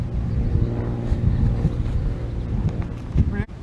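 Wind buffeting the microphone: a low rumble with a faint steady hum above it. It cuts out briefly near the end.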